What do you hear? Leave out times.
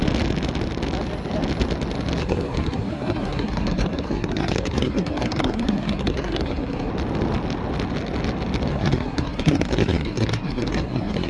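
Wind rushing and buffeting over the microphone of a bicycle-mounted camera at about 20 mph, with road noise from the tyres underneath.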